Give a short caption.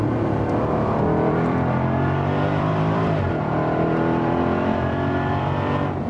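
Jaguar F-TYPE SVR's supercharged 5.0-litre V8 and exhaust pulling under acceleration: the engine note climbs in pitch.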